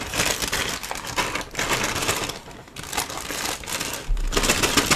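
A plastic bag crinkling while small resin miniature parts inside it click and rattle against each other as the bag is handled and opened. The ticking is busiest near the end.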